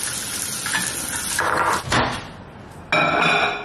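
A spoon stirring oats and water in a bowl, scraping and clinking against the sides, then a short, louder burst of sound near the end.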